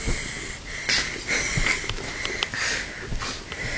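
Irregular bursts of rustling and scuffling as a kitten wrestles a plush toy on a fabric bedspread, over a faint, steady high-pitched tone.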